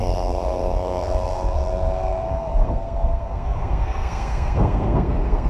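Roadside traffic noise with a low rumble of wind on the microphone, and a steady droning tone that holds for about four seconds and then fades.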